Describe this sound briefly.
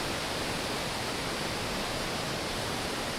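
Steady rush of river water pouring over a tiered weir, a continuous, fairly loud noise of churning white water.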